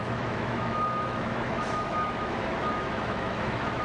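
Fire engine reversing, its backup alarm beeping about once every 0.8 s over the steady running of its diesel engine.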